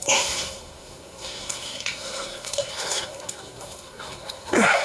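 Water dripping off a find just lifted out of the water on a magnet-fishing magnet, in scattered small drips, with a brief louder noise near the end.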